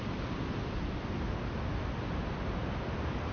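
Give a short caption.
Steady rush of a fast-flowing mountain river running as whitewater over rocks.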